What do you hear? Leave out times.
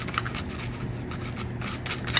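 Rust being scraped and scrubbed off a rusty metal 1960s Pepsi bottle opener with a small hand tool, in many quick rasping strokes.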